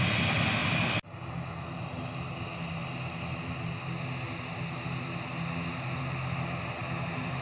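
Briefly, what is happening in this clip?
ATR 72 twin-turboprop airliner's engines and propellers running with a steady drone and a hum of steady pitched tones as the plane taxis and rolls along the runway.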